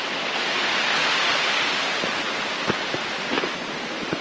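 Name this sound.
stream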